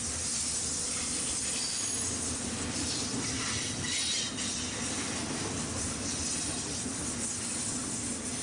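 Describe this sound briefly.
Intermodal freight cars rolling past close by: a steady rumble of steel wheels on rail, with short high-pitched wheel squeals coming and going throughout.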